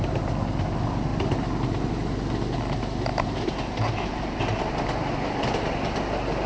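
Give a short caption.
Miniature railway train running steadily along the track: the locomotive's small engine runs at an even pitch over the rumble of the carriage wheels on the rails, with faint clicks throughout.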